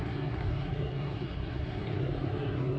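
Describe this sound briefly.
A vehicle engine running steadily.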